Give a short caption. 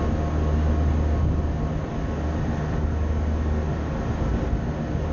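Steady machinery drone: a deep hum with a few faint steady whining tones above it, running without a break.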